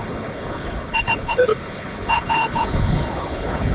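Vanquish 540 metal detector giving short, high beeps as its coil sweeps over a buried metal target: a quick run of three, one lower blip, then three more about a second later.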